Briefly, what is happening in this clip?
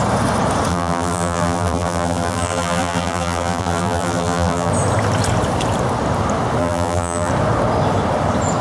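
Steady rushing of a fast-flowing river in flood.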